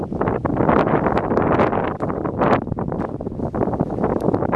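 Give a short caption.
Wind buffeting the microphone in uneven gusts.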